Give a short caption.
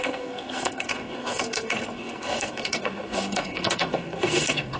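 Neodymium disc magnets clicking as they are slid off a stack on a steel plate and snapped into drilled holes in an oak board: a string of sharp metallic clicks.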